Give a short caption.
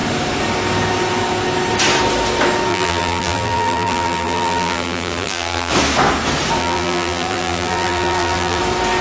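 Xerox DocuColor 250 colour printer running a print job: a steady mechanical whir with a whine that comes and goes, broken by a few sharp clacks of the mechanism as sheets are fed out to the output tray.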